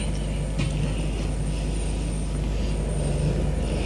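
Steady electrical hum and hiss of an old tape recording, with a thin high whistle running through it and faint indistinct room sounds.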